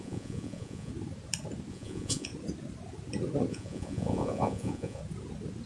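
Sharp clicks and clinks from a spinning reel being worked as a fish is reeled in. Two louder clicks come about one and a half and two and a half seconds in, then a few fainter ticks, over a low murmur.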